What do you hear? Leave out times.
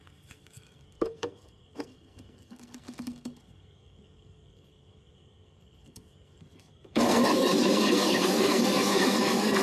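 Thawed strawberries dropped and tipped into an empty plastic blender jar, a scattering of soft knocks and clatters.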